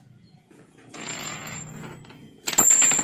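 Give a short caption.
Small metal rocker arms from a scooter cylinder head clinking and clattering on a concrete floor.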